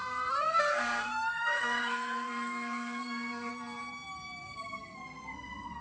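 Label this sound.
fire engine siren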